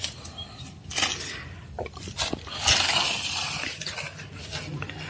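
Plastic toy trucks pushed and scraped through sand: gritty scraping in spells, loudest about three seconds in, with a few light plastic knocks.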